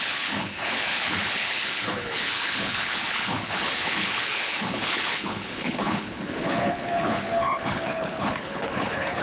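Steam hissing heavily from the SP&S 700 steam locomotive, swelling and easing about once a second as it blows off steam. About halfway through the hiss eases. Passenger cars roll by with steady clicking over the rails and short squeals from the wheels, the longest lasting about a second.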